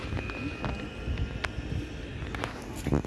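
Background murmur of voices and room noise in a large exhibition hall, with handheld-camera rumble and a few light clicks; a short sharp knock about two and a half seconds in is the loudest sound.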